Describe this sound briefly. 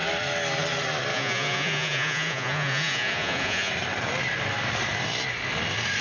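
Off-road motorcycle engine revving hard under load as the bike climbs a hill.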